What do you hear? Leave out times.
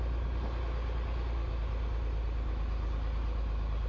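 Chenglong concrete mixer truck's diesel engine running steadily as the truck drives slowly, a loud low rumble.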